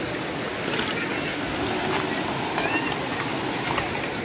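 A fast mountain river rushing over a rocky bed, a steady rush of water.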